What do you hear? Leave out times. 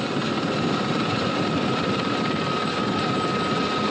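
A steady fluttering engine drone from the camera vehicles of a live bike-race broadcast, with a faint steady high tone in it.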